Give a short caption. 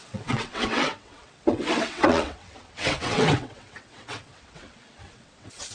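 A large solid cedar board being handled on a plywood workbench.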